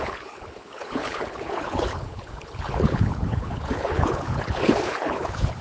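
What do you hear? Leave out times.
Gusty wind buffeting the microphone in uneven swells, over the rush of river water.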